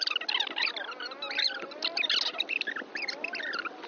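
Fast-forwarded conversation: several voices sped up into high-pitched, squeaky, chipmunk-like chatter, with no low tones.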